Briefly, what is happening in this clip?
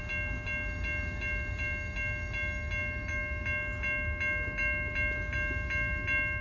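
Railroad crossing bell ringing steadily at an activated level crossing, over the low rumble of CN open-top freight cars rolling across the tracks.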